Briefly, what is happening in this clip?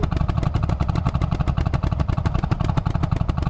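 Four vintage Landini tractors' single-cylinder hot-bulb two-stroke engines running steadily together under load, pulling a plough in tandem.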